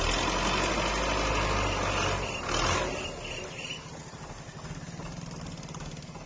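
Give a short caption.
Belarus front-loader tractor's diesel engine working under load as it climbs a muddy slope.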